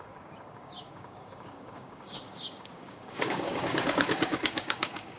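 Wood pigeon's wings beating the water in a rapid run of about ten strokes a second, with splashing, starting about three seconds in and lasting about a second and a half. A few short high chirps from small birds come before it.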